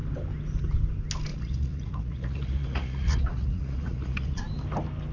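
Scattered sharp clicks and knocks of a person moving about and handling gear on a boat's front deck, over a steady low hum.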